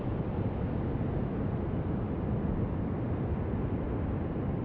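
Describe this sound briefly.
Steady outdoor wind and surf noise, an even rush with no distinct events.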